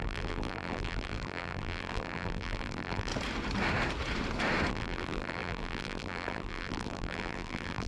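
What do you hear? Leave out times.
Downhill mountain bike running a rough dirt-and-rock trail at race speed: a steady rush of wind on the microphone under rapid, irregular knocks and rattles from the bike over bumps, with tyres on loose dirt and gravel.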